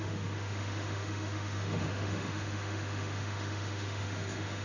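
CNC lathe running with a steady hum, the spindle turning while a parting-off tool cuts an aluminium workpiece dry, without coolant.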